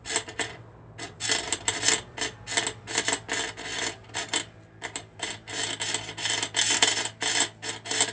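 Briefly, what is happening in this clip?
Thread being wound by hand onto a small sewing-machine bobbin, because the machine can't wind it.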